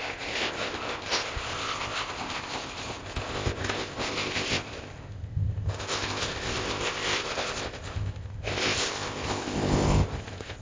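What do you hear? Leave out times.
Large sheet of bulletin-board paper being pulled down and crumpled: a long run of loud crackling and rustling, with a few brief pauses.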